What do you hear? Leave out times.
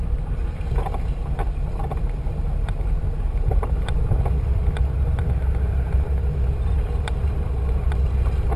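A motor cruiser's engines running steadily at slow speed: a low, even rumble, with scattered short ticks over it.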